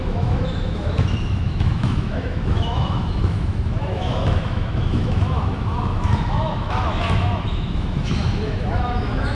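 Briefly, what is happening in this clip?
Indoor volleyball play in a large echoing hall: frequent sharp ball hits and bounces, short high squeaks, and indistinct players' voices over a steady low rumble.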